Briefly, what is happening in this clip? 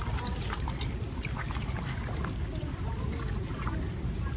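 Small waves lapping and trickling against shoreline rocks, with many scattered light splashes and ticks over a steady low rumble of wind on the microphone.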